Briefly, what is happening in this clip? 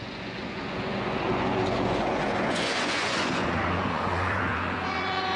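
ADtranz/Bombardier DE 2000 diesel-electric locomotive approaching on the line, its engine and wheel noise growing steadily louder.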